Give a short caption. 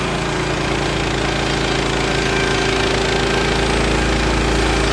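Woodland Mills HM126 portable bandsaw mill's gas engine idling.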